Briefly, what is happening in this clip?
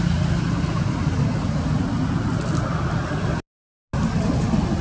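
Steady low rumble like a running motor vehicle engine, under a hiss of outdoor background noise.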